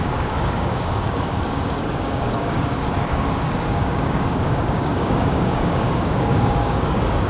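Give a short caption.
Engines and propellers of a 1989-built Ro-Ro passenger ferry working as it manoeuvres to berth, churning the water: a steady low rumble with faint steady tones running over it.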